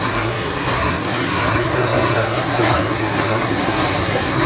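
John Deere farm tractor's engine idling steadily.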